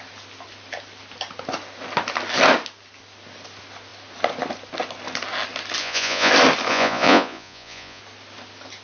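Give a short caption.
A German Shepherd tearing and crumpling Christmas wrapping paper off a gift box, in irregular bursts of rustling and ripping with three sharp cracks. A faint steady low hum runs underneath.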